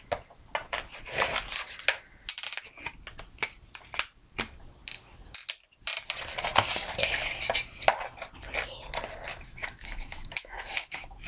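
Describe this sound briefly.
Scissors snipping and scraping at a cardboard toy box.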